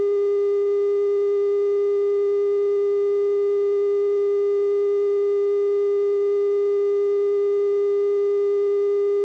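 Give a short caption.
Continuous 420 Hz television test tone, one unbroken steady pitch with faint overtones above it, sent with color bars while the station is off the air.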